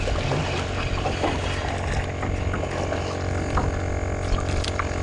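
Steady low motor hum with faint overtones, from the fishing boat's motor, with a few faint scattered ticks.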